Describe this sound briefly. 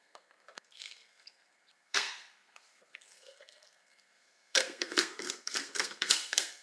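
Frozen berries clattering into a blender jar as they are tipped in from a bag, in two long runs of dense rattling.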